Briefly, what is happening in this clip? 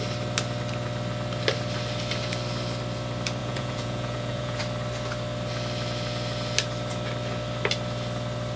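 A steady electrical hum from the repair bench, with scattered small clicks and taps from handling.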